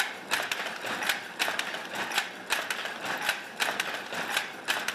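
Toyoda automatic shuttle loom of the early Showa era running, a steady rhythmic clatter of sharp clacks several times a second as the shuttle is driven back and forth through the warp and the weft is beaten in.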